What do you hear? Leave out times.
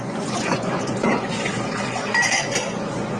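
Kitchen clatter of dishes and cutlery.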